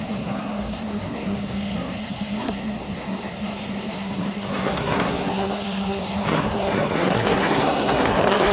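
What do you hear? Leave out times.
Multirotor drone's motors and propellers humming at a steady pitch, heard from the camera on the drone itself.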